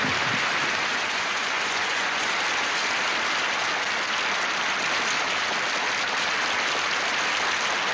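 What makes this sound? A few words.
applause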